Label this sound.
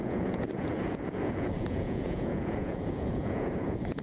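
wind noise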